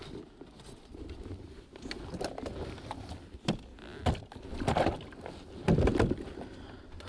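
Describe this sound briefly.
Plastic fishing kayak being paddled and handled: water swishing under paddle strokes, with a dozen or so irregular knocks and clunks of the paddle and gear against the hull.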